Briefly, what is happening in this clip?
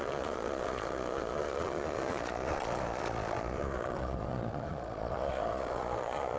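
Skateboard wheels rolling fast over rough asphalt.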